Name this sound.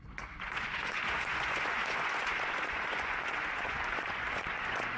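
applause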